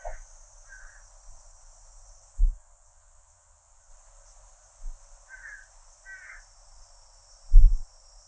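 Steady high-pitched cicada chorus, with four short bird calls and a few dull low thumps, the loudest about seven and a half seconds in.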